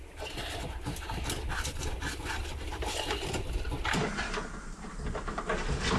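Light scratching and scattered small clicks of hands working a little rubber grommet onto the metal axle stud of a vintage swamp cooler screen.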